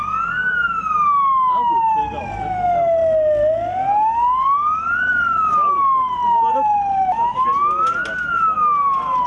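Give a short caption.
Ambulance siren wailing loudly.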